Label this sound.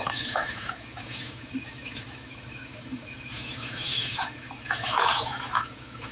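rolling ball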